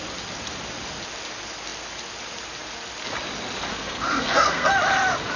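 Steady rain, then a rooster crowing about four seconds in: a run of short calls ending in one long, slightly falling note.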